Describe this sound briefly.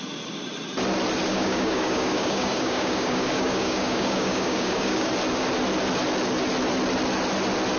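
Lockheed AC-130 gunship's four Allison T56 turboprop engines and propellers running.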